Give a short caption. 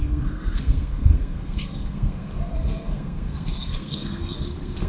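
Outdoor ambience.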